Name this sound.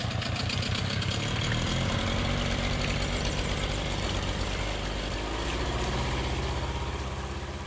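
boat motor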